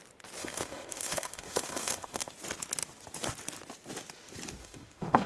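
Footsteps through dry weeds and brush, with an irregular run of crackling and snapping twigs and stems underfoot.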